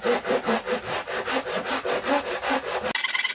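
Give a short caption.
Hand saw ripping a long wooden board lengthwise, stroke after stroke. It starts with quick short strokes.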